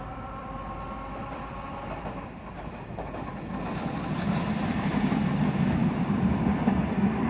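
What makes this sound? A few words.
tram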